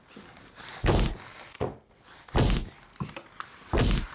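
A fist punching a glass bowl of oobleck, about four dull, heavy thuds a second or so apart. The cornstarch-and-water mix stiffens under each blow, so the punches thud instead of splashing.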